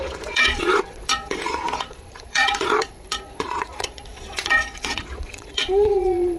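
A steel ladle stirs chicken curry frying in oil in an aluminium pressure-cooker pot, knocking and scraping against the pot wall about a dozen times, each knock ringing briefly. Near the end comes a short whine that falls in pitch.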